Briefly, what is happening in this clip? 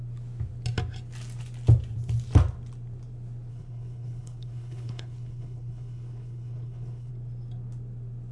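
Small hard plastic and metal parts of an LED stair-light set being handled.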